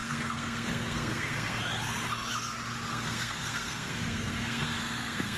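Several Losi Mini-T 1/18-scale electric RC trucks racing: a steady wash of small electric motors whining, the whines rising and falling in pitch as the trucks accelerate and brake.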